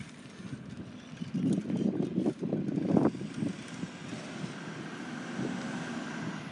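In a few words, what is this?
garbage truck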